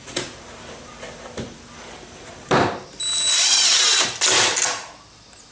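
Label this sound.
cordless drill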